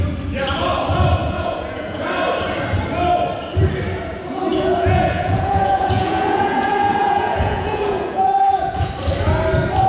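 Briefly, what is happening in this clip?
Basketball bouncing repeatedly on a sports hall floor during play, with shouted calls from players and the bench carrying through the large hall.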